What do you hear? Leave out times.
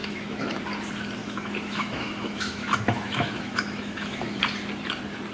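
Small wet clicks and taps scattered through, from fingers handling and pulling at pieces of boiled octopus tentacle on a plate, over a steady low hum.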